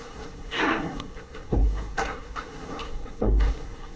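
Two dull, heavy thumps about a second and a half apart, the second the louder, with light rustling and small clicks between them.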